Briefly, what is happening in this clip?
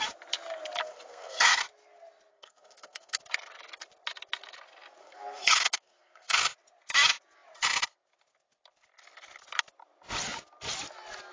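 A string of short scrapes and knocks, separated by pauses, as tools and clamps are handled on a plywood worktop.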